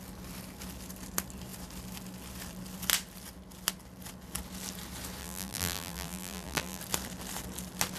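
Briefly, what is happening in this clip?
Plastic bubble wrap bubbles popped one by one between the fingers: sharp, irregular pops, with the plastic sheet crinkling as it is handled.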